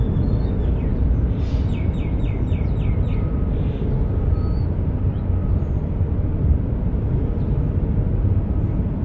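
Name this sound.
jet aircraft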